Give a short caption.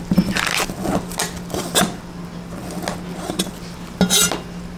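Chinese cleaver chopping on a plastic cutting board, quick runs of knocks cutting celery stalks and, later, slower single cuts through sausage.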